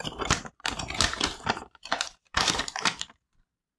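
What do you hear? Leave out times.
Paper instruction sheet being unfolded and handled, crinkling and rustling in several bursts.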